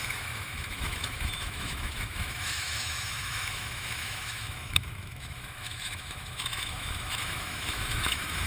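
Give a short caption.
Wind rushing over the camera's microphone as a skydiver flies an open parachute.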